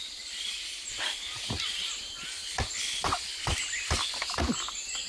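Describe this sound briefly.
Forest ambience with faint high chirps while a banana flower is handled.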